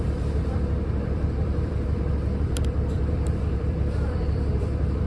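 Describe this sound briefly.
City bus standing with its engine idling: a steady low rumble with a constant hum, heard inside the passenger cabin.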